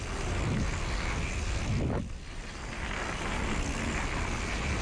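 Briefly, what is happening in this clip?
Mountain bike descending a dry, sandy dirt trail: tyres rolling and the bike rattling, with wind rushing over the microphone and several thumps as it hits bumps along the way.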